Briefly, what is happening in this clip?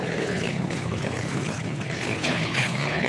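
Dirt bike engines revving up and down again and again as the bikes ride past on a dirt track, the pitch rising and falling throughout.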